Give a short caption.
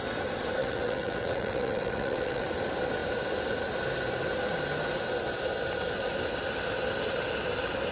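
Homemade 4-cylinder oscillating steam engine with gas-fired boiler running steadily as the model boat cruises.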